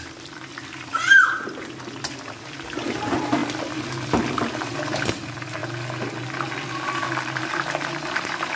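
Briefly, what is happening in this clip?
Onions, dried red chillies, curry leaves and cumin sizzling and crackling in hot oil in an aluminium kadai: the tadka for kadhi, fried until the onions turn red.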